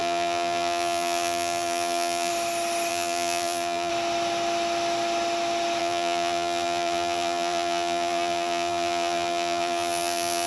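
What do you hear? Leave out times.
Grizzly bench belt sander running with a steady motor hum.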